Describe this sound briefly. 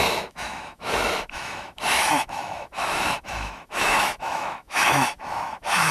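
An animal's heavy, rhythmic breathing close up.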